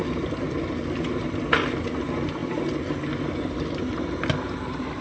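Glass electric kettle coming to the boil, a steady low rumble of heating water, with a couple of short light clicks on top.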